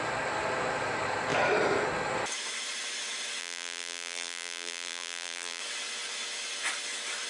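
Locking pliers and an aluminum pin-puller tool being twisted back and forth on a steel locating dowel in an engine block, making a louder scrape about one and a half seconds in and then a few faint clicks and scrapes over a steady hiss. The dowel is just beginning to turn.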